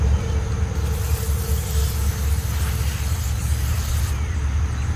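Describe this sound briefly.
Water from a garden hose spray wand running gently onto the soil at a seedling's base: a steady hiss that brightens and dulls a few times, over a steady low rumble.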